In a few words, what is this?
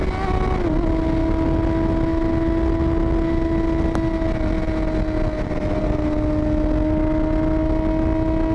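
motorcycle engine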